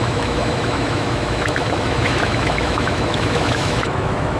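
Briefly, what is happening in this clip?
Liquid pouring in a thick stream into a large stainless steel tank: a steady rushing splash.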